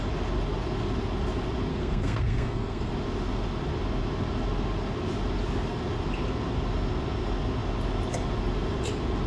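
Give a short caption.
Sauce simmering steadily in a stainless steel frying pan on an induction cooktop.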